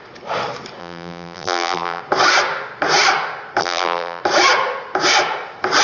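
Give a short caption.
Drill press running steadily with a sanding drum in its chuck, shaping Baltic birch plywood slingshot blanks.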